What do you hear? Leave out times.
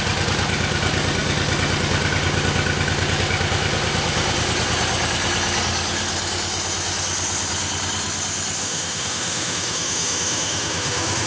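Honda VTX1800's big V-twin engine idling steadily.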